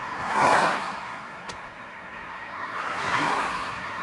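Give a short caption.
Motorway traffic passing one vehicle after another, about ten in all, each a rush of tyre and wind noise that swells and fades over a low steady road hum.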